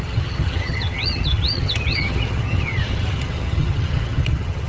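Wind rumbling on the microphone, with a small songbird giving a run of quick rising-and-falling chirps about half a second in and a few more near the end.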